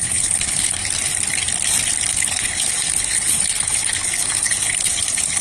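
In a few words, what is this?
rushing water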